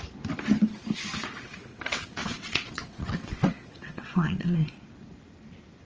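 Book pages being turned and handled, the paper rustling several times in quick succession, with a soft low voice now and then in between.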